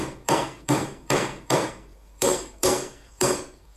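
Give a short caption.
Hammer driving wire nails into the wooden corner joints of a beehive super.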